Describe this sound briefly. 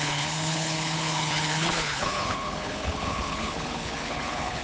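Miniature circular saw blade on a toy tractor spinning with a motor whine and cutting through thin dry sticks; the whine shifts and glides in pitch as the blade bites into the wood.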